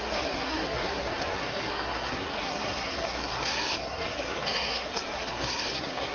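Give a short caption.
1/14-scale RC construction machines working: a steady mechanical running noise, with a higher whine that comes and goes several times.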